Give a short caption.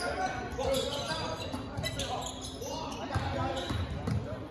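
Basketball bouncing on a hardwood gym floor during a game, with players' and spectators' voices echoing around the gym.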